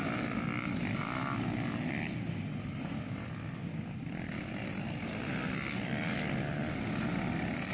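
Several cubcross racing motorcycles' small single-cylinder engines droning together steadily as they ride round the dirt track.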